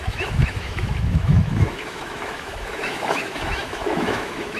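River water splashing and sloshing around a brown bear as it wades and feeds in the shallows, with irregular low wind rumble on the microphone during the first couple of seconds.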